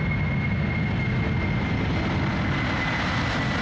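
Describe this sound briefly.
Boeing 747-400's four General Electric CF6-80C2 turbofans at takeoff thrust during the takeoff roll: a deep steady rumble under a high fan whine.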